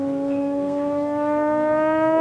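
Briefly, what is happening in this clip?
The huge 20-inch propeller of an electric AT-6 Texan scale model, driven by an Axi brushless motor, makes a steady pitched hum in flight.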